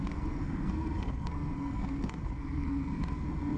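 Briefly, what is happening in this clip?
A Walmart CarbinX mountain bike rolling along a concrete sidewalk, heard from the handlebars: a steady hum whose pitch drifts a little with speed, scattered clicks and rattles, and the rumble of traffic passing on the road alongside.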